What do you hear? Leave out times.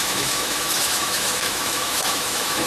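Folded paper of an origami daffodil crinkling and rustling in a few short crackles as it is handled and pressed onto a drinking straw.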